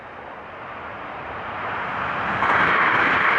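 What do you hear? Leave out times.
A train passing at speed over the level crossing.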